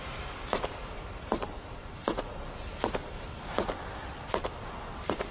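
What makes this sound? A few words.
footsteps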